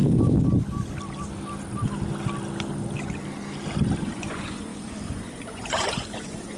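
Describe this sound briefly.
Shallow water lapping and splashing around wading feet on a gravel shore.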